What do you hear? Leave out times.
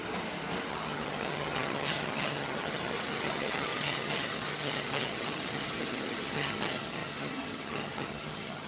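Kintetsu two-car electric local train pulling out of the station.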